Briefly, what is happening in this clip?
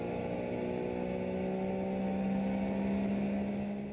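Race car engines running at full throttle on a circuit.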